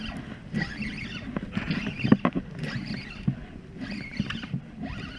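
Choppy water slapping and splashing against a small boat's hull in heavy swells, with irregular knocks and clicks and wind rumbling on the microphone.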